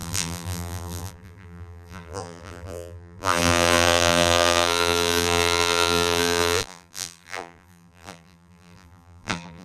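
Electric mixer starting up with a rising whine, then running steadily for about three seconds before cutting off suddenly, beating butter with powdered sugar for a cream cheese frosting. Faint clicks and knocks before and after.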